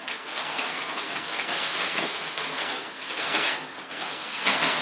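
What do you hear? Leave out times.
Brown kraft packing paper rustling and crinkling as kittens pounce on and tunnel through it. It comes in irregular flurries.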